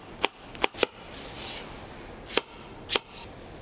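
Kitchen knife chopping on a wooden cutting board: about six sharp knocks at an uneven pace, with a pause of over a second after the fourth.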